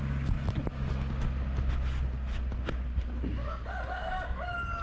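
A rooster crows once, a single drawn-out call starting about two-thirds of the way in. Underneath is a steady low hum, with a few sharp knocks earlier.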